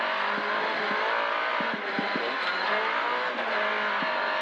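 Volvo 940 Group H rally car's engine revving hard under acceleration, heard from inside the cabin. Its pitch climbs and dips briefly twice, once for the upshift from second into third gear. Short ticks of gravel hit the underside.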